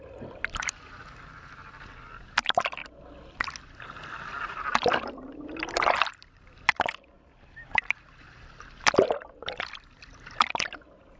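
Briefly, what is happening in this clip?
Sea water splashing and sloshing around a camera held at the waterline, going under and coming back up, with many sharp splashes as the water slaps against it.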